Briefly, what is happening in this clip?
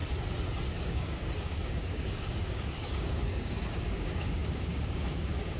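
Freight train's tank cars rolling past.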